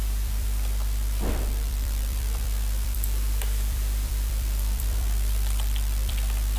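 Steady electrical hum with a few faint, scattered clicks from a computer mouse and keyboard.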